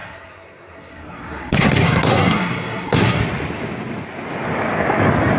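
Aerial firework shells bursting overhead: after a quiet first second or so come three sharp bangs in quick succession, followed by a softer continuous rumble.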